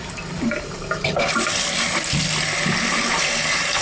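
Bathroom sink tap running into a ceramic basin: a faint trickle with a few small clicks at first, then the flow turns up about one and a half seconds in to a steady running stream.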